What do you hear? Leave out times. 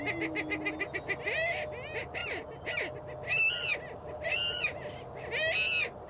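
Greater prairie chickens displaying.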